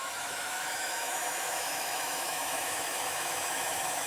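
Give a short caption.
Bosch PHG 600-3 electric heat gun running.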